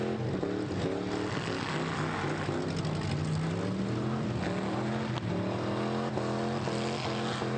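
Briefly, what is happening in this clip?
Full-size V8 demolition derby car engines revving hard, their pitch climbing and falling over and over as the cars back up and charge.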